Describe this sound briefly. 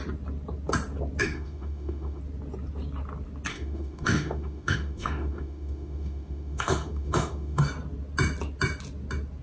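A man chewing food, with short sharp clicks scattered irregularly through, some from a metal fork on a plate.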